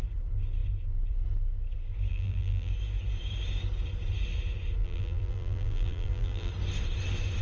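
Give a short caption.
Car driving along a road, heard through a GoPro: heavy wind rumble on the microphone over road and engine noise.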